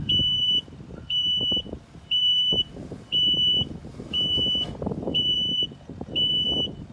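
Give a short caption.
Heavy equipment backup alarm.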